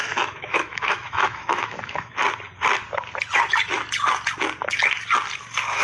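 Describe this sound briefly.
Crunchy peach-flavoured block ice being bitten and chewed: a fast, irregular run of wet cracks and crunches.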